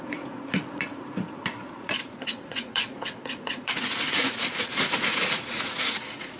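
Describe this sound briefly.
Silicone spatula stirring seasoned rice in a glass bowl: a run of sharp taps and clicks against the glass.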